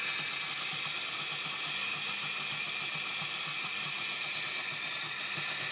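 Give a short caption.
Countertop blender running steadily at full speed, blending a coconut and banana smoothie.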